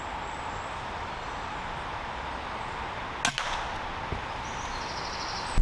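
A single sharp crack about halfway through, typical of a moderated Weihrauch HW100 .22 PCP air rifle shot at a squirrel on a feeder. A smaller knock follows a split second later. Steady woodland hiss lies underneath, and near the end a louder low rustling noise takes over.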